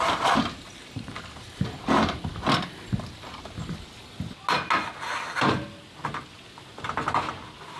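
Metal top-rail cap being slid over an aluminium rail insert and pressed home: a string of short metal-on-metal scrapes and knocks, loudest about four and a half seconds in.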